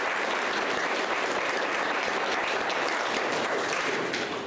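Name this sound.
applause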